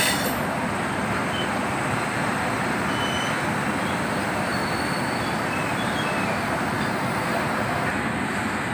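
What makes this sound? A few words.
electric locomotive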